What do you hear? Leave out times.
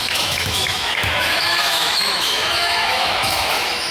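Gym crowd chatter, with overlapping voices of spectators and players echoing in a large hall, and an occasional basketball bounce on the hardwood floor during a free-throw stoppage.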